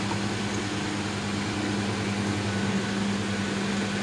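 Engine idling steadily, an even low hum with no changes.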